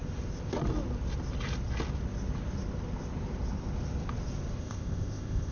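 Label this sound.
tennis racket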